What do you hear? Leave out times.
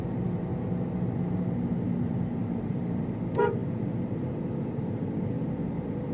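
Steady engine and road noise of a moving car.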